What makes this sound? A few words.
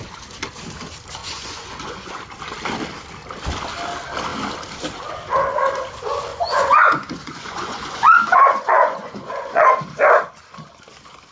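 dog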